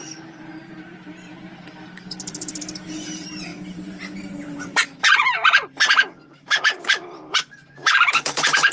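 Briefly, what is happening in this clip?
A faint steady low hum.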